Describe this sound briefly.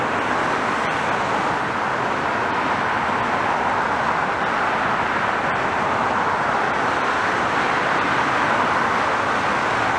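Boeing 737 jet engines at high power on a takeoff roll: a steady jet roar that grows slowly louder.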